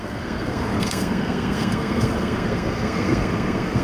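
Car running and rolling slowly, heard from inside the cabin as a steady low rumble that grows a little louder in the first second. There is a faint click about a second in.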